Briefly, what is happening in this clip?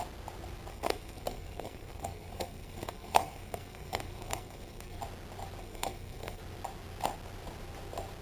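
A boxer dog chewing a whole raw fish.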